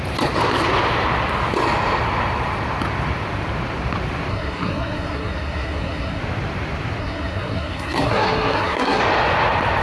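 Tennis balls struck hard by rackets, four sharp cracks that echo around an indoor tennis dome: a serve and its return about a second and a half apart, then a second serve and return about a second apart near the end. A steady low hum runs underneath.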